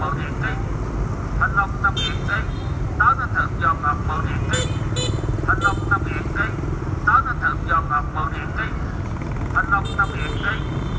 Speech > Solo speech
Thành Long 5000 Một Ký, Táo Thanh Đậm Bao Ngọt 10 Ngàn Một Ký
Man sell dragon fruit and apple. Record use iPhone 7 Plus smart phone. 2024.11.11 16:43